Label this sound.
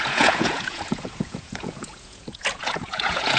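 rowboat oars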